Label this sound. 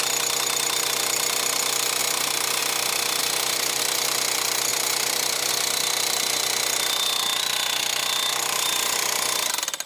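post driver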